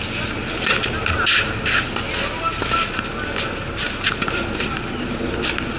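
Tennis racket striking the ball on a serve about half a second in, followed by scattered fainter clicks of ball hits and bounces on the clay court.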